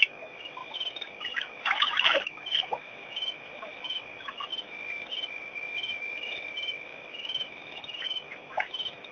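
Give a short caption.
Night chorus of crickets: one steady high trill.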